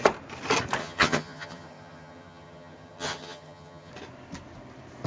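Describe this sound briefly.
Handling noise.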